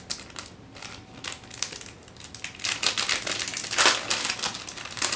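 Small clear plastic packet crinkling in the hands as a doll's pink pacifier is taken out of it. The crinkling comes in quick irregular crackles, sparse at first and thickest and loudest in the second half.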